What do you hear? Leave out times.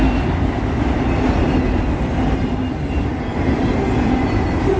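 Freight cars of a passing freight train rolling by at track side: a steady rumble and clatter of steel wheels on the rails, with faint high-pitched wheel tones above it.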